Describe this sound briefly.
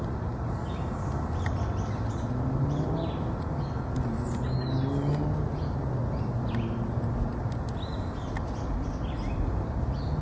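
Small songbirds chirping in short, scattered calls over a steady background hiss.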